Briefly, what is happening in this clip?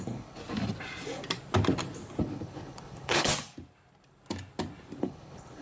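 Pneumatic nail gun firing nails into plywood.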